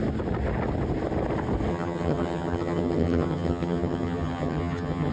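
Motorcycle engine running at a steady cruising speed, with heavy wind noise buffeting the microphone.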